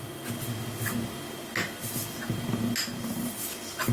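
A metal screwdriver clicking sharply against the casing of a small DC motor as the motor's magnets pull it in, three times, about a second apart.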